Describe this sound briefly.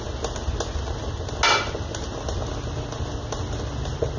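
Wood-stove fire burning a disposable diaper on the logs, heard through the stove's glass door.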